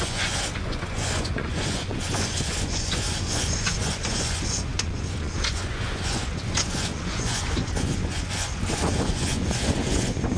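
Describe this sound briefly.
Twin Mercury outboard motors running steadily with the boat under way, mixed with water and wind noise.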